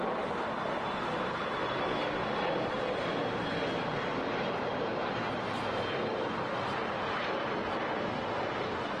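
Jet airliner engines running, a steady loud rush with a faint high whine that sinks slightly in pitch.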